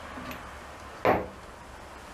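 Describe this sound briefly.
Small metal bench-vise parts being handled on a wooden workbench board.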